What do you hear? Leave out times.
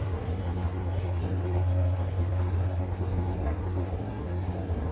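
Steady low rumble of the container ship HMM Daon's engines as the 366 m vessel moves slowly past, with a faint hum running through it.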